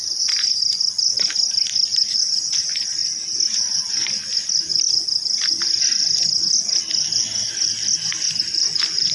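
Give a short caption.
Crickets and other insects chirping in a steady, high-pitched chorus with a fast pulse, with occasional light clicks over it.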